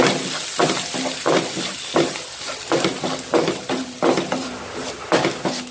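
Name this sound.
stirring pan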